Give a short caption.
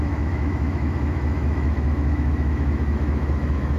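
Pakistan Railways GEU-20 diesel-electric locomotive pulling away, its diesel engine running loud and steady as it passes close.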